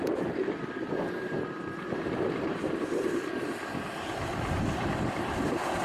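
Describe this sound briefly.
Scania dump truck with a tipper trailer driving slowly across a gravel quarry yard.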